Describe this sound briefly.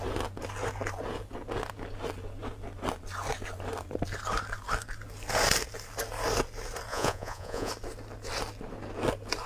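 Close-miked crunching of foam ice being bitten and chewed: a dense, continuous run of crisp crunches.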